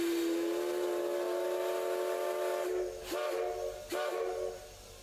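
Steam whistle of a C11 tank steam locomotive, sounding a chord of several notes together: one long blast of about three seconds, then two short blasts.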